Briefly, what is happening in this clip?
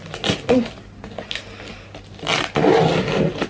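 A cardboard parcel being opened with a sharp pointed tool: scattered clicks and scrapes as the tape is pierced and slit.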